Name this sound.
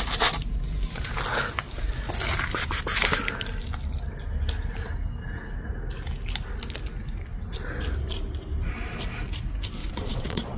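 rustling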